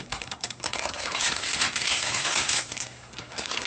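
Packaging being rustled and crinkled by hands unpacking a box: a run of irregular crackles and clicks, busiest through the middle.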